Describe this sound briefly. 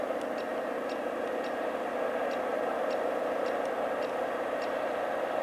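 Diesel locomotive hauling a freight train of tank wagons.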